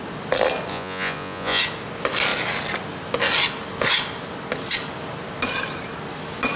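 Kitchen knife scraping across a cutting board, sweeping finely diced pickles off it into a bowl: a series of short scrapes and taps, with a longer scrape near the end.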